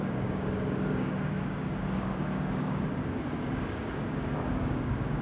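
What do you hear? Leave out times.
Steady low machinery hum with a few held tones over an even, constant rumble, with no distinct events.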